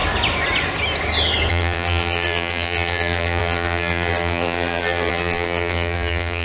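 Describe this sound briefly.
Birds chirping and singing over steady outdoor background noise.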